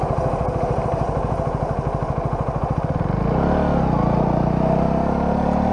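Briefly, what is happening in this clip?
Motorcycle engine running as the bike rides along, its revs climbing and dropping back several times as it accelerates and shifts gear.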